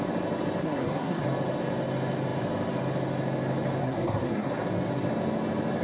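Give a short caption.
Denford Novamill CNC milling machine running steadily while a fine end mill cuts into a brass strip.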